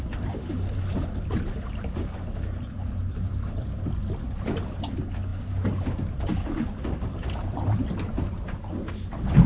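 Steady low rumble of wind and water around a small fishing boat at sea, with scattered light knocks and taps, and one louder thump near the end.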